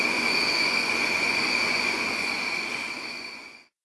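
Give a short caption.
Outdoor background just after a train horn stops: two steady high-pitched tones, typical of an insect chorus, over a broad rushing noise.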